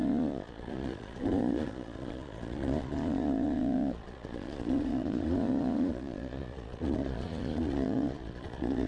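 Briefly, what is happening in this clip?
Dirt bike engine close to the microphone, revving up and down over and over as the throttle is opened and closed on a rough trail.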